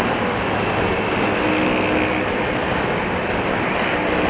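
Kawasaki Z900RS inline-four engine running at a steady highway cruise, mixed with wind rushing over the helmet-mounted microphone. The engine note holds a steady pitch.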